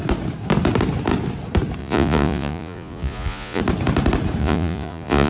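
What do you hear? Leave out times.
Aerial firework shells bursting in quick clusters of sharp bangs and crackles.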